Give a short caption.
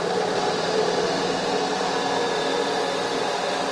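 Vintage drill press spindle turning a 5/8-inch carbide stubby end mill that is milling a slot in the cast-iron table, cutting dry, a steady machine running sound.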